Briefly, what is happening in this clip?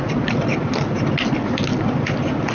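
People chewing and biting into vada pav, with many short, irregular wet mouth clicks and smacks over a steady low hum.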